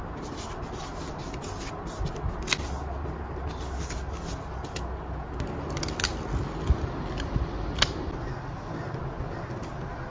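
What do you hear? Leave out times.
Paper and sticker handling on a desk: pages and sticker sheets rustling, a sticker peeled from its backing, and small clicks and taps as it is laid down with tweezers, over a low steady hum.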